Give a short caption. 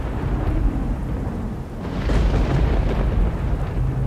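Thunder rumbling over steady rain, several rolls swelling and fading.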